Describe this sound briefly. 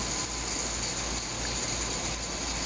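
Volkswagen Schwimmwagen Typ 166's air-cooled flat-four engine running steadily while the amphibious car is under way on water, heard from inside the car as a loud, even drone.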